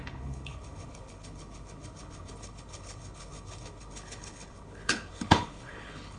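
Ground pepper being shaken from a small tin shaker: a fast, even rattle of faint fine ticks. This is followed by two sharp knocks about five seconds in.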